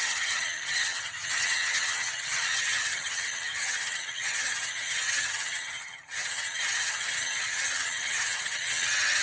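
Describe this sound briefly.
Electric hand blender with a whisk attachment whipping a thick butter-and-oil mixture in a plastic bowl.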